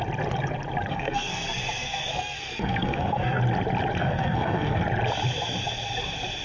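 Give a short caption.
Underwater sound of scuba divers breathing through their regulators: exhaled bubbles gurgle and rush in surges.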